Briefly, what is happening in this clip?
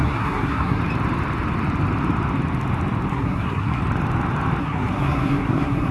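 Motorcycle engine running at low speed in slow, dense traffic, with the steady noise of surrounding motorcycles and cars.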